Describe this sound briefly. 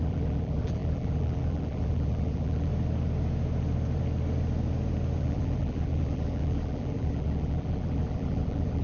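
Steady engine and road noise of a vehicle driving at an even speed, a constant low drone with no changes.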